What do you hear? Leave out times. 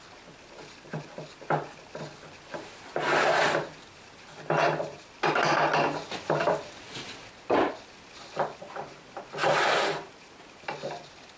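Wood rubbing and knocking on wood as chisels are slid in and out of a wooden chisel rack and the rack is moved about on a wooden workbench.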